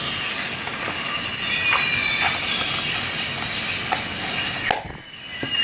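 Hands handling Swiss Army knife pouches of leather and nylon: faint rubbing and scattered light clicks, with one sharp click about five seconds in.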